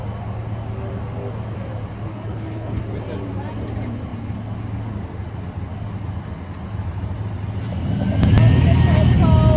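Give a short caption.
Pickup truck engine idling with a steady low hum, with faint voices now and then.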